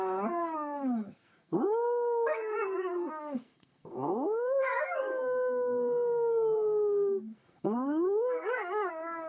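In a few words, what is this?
dog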